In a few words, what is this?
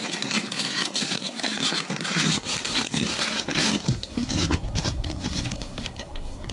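plastic packaging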